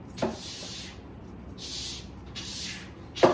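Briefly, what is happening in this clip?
A paintbrush working acrylic paint on a paper palette.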